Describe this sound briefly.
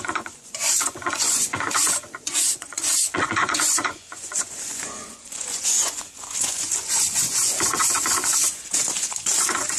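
Hand wire brush scrubbed back and forth along a charred wooden beam, scraping off the loose burnt char after shou sugi ban (yakisugi) burning.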